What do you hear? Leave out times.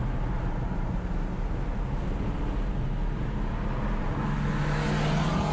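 Dodge Challenger Hellcat's supercharged V8 heard from inside the cabin, running at steady revs.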